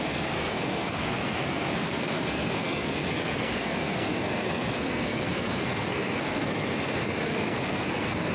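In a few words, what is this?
river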